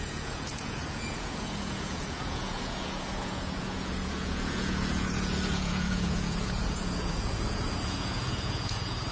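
A motor vehicle passing: a low engine hum and rumble that grows louder to a peak about five and a half seconds in, then fades away.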